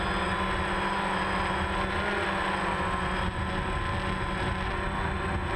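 DJI Phantom quadcopter's electric motors and propellers running steadily in flight, a loud hum made of many steady tones, picked up close by a GoPro riding on the drone in a hard case with its back open.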